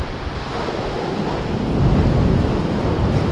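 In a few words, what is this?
wind and surf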